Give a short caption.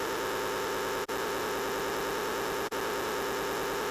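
Thousands of overlaid copies of the 'I'm Peppa Pig' voice clip merged into one steady, dense drone with no words left to make out.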